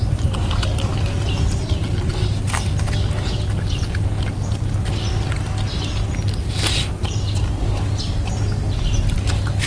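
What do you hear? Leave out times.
Dog eating rice from a stainless steel bowl.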